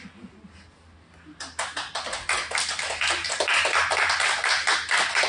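A small group applauding: scattered hand claps start about one and a half seconds in and grow louder.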